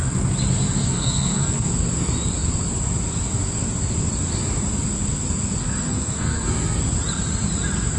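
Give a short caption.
Outdoor ambience: a steady high-pitched insect drone.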